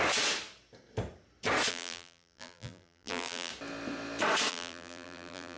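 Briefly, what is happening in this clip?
Pneumatic framing nailer driving nails into subfloor panels.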